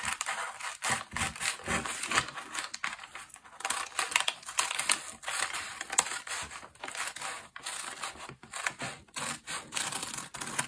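Scissors cutting through folded paper: a run of repeated snips and crisp paper rustle as the blades close again and again along a marked line.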